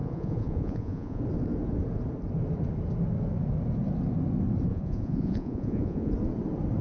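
Steady low rumble of an Airbus A350-900 in flight, heard from inside its lavatory, with a few light clicks.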